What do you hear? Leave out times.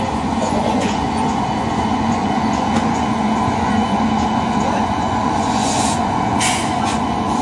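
WAG-9HC electric freight locomotive running slowly along the track, giving a steady hum with a few held tones over the rumble of its wheels on the rails.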